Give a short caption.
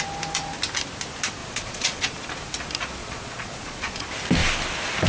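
Scattered light clicks and taps.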